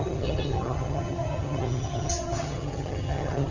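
A person's voice chanting in held, sliding notes over a steady low rumble, with one sharp click nearly two and a half seconds in.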